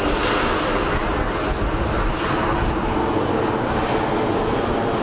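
Two Bell Boeing MV-22B Osprey tiltrotors flying overhead: a steady, loud drone of their proprotors and turboshaft engines.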